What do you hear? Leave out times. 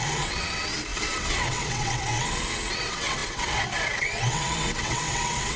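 Radio-controlled car's motor, heard from a camera mounted on the car, repeatedly rising and falling in pitch with the throttle over a steady loud rushing noise.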